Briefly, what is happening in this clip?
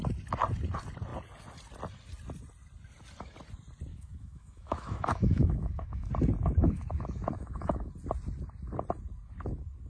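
Water gurgling and trickling as it drains down a small hole in a shallow, reedy pool.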